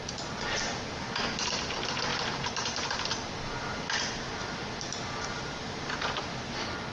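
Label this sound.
keyboard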